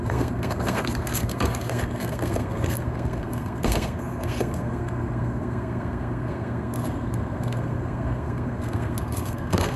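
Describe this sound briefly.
Hands handling a cardboard diecast model box and its plastic tray over a low steady hum.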